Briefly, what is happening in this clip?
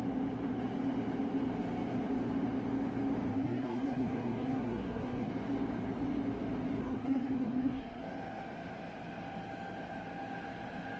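Tokyo Metro 07 series electric train running at speed, heard from inside the car: traction motor and VVVF inverter hum over wheel-on-rail noise.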